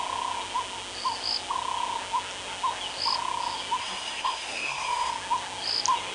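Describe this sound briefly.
Dusk bush chorus of crickets and other night callers at a waterhole.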